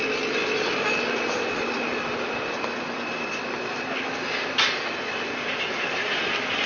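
Steady rolling rumble over a faint steady hum inside a supermarket, with one sharp click about four and a half seconds in.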